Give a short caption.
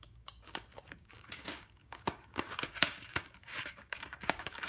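A trading card trial deck being unpacked by hand.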